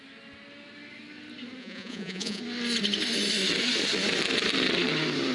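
Hyundai i20 Coupe WRC rally car's turbocharged 1.6-litre four-cylinder engine at racing speed, approaching and passing close. The note is steady and growing louder at first. From about one and a half seconds in it drops and rises several times as the car brakes and changes gear for the corner, and it is loudest with a strong hiss as the car goes by.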